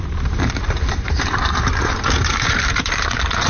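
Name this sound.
plastic bag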